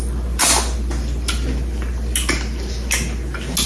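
Eating crab legs: a few sharp, irregular clicks and cracks from chewing and from the crab shell being worked apart, the loudest about half a second in, over a low steady hum.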